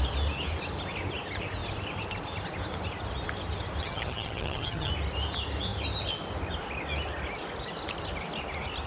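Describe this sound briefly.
Riverbank ambience: many small birds chirping and singing over a steady hiss of flowing river water, with a few faint clicks.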